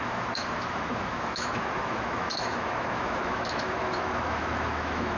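Light clicks and taps, about one a second, as sugar is tipped and knocked out of a small bowl into a plastic blender jar, over a steady background hiss. A low hum comes in about four seconds in.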